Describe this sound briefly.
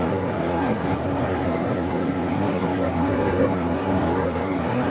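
Paratrike engine and propeller running steadily in cruise flight, an unbroken, loud drone.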